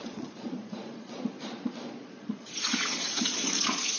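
Water poured from a glass onto a heap of sugar in a nonstick pan, splashing for the last second and a half or so, after a quieter first half.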